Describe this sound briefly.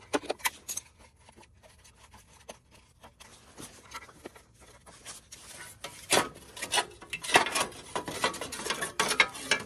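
Screws being turned out with a screwdriver and a plastic engine cover being worked loose on a Murray snowblower.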